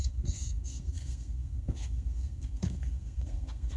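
Handling noise from a selfie-stick phone tripod being turned and adjusted in the hands: faint rubbing and scraping with a few small clicks, over a steady low hum.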